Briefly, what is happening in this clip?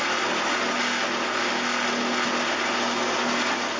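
Motor-driven wire wheel spinning while a small brass depth-adjustment knob from an old bench plane is held against it: a steady motor hum under a loud, dense scratchy hiss of wire bristles brushing the brass.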